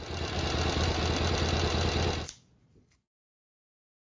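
Sewing machine running fast, a rapid even patter of stitches over a low motor hum, then stopping with a sharp click about two and a half seconds in.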